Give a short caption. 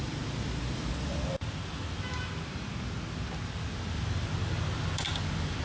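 Light plastic clicks from handling a fuel pump sender unit.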